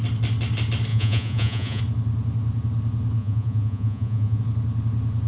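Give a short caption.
Steady low hum with even overtones. Over it come light taps and clicks of fingers tapping a breadboard to trigger a piezo vibration sensor.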